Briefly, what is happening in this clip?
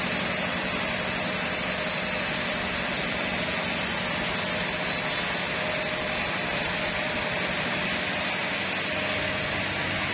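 Sawmill band saw running and cutting lengthwise through a teak log: a steady, dense machine noise with a faint whine.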